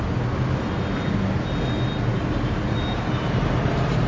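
Steady low background rumble with a faint hum, like distant road traffic.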